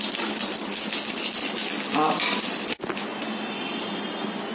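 Whole baby eggplants sizzling in hot oil in a kadai, with a wooden spatula scraping and stirring them through dry-roasted masala powder. The sound cuts out for an instant about three seconds in, then the sizzle goes on more quietly.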